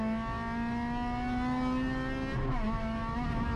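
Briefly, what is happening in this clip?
Honda Civic VTi rally car's four-cylinder VTEC engine, heard from inside the cabin, running hard high in the revs.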